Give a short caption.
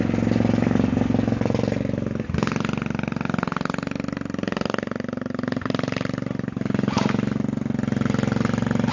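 Cub Cadet lawn tractor's small petrol engine running steadily as the tractor drives.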